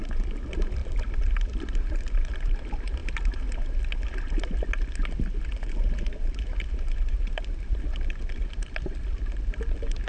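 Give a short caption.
Underwater ambience from a camera submerged over a coral reef.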